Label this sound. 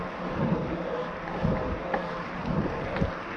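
e-bike ride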